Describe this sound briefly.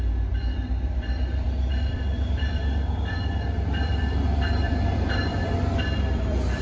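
FrontRunner commuter train rolling around a curve.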